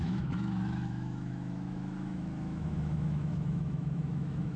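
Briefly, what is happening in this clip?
Small-block Chevy V8 of a Square Body Chevy C10 drift truck running hard on the street. Its note climbs with two bursts of acceleration, dropping sharply between them.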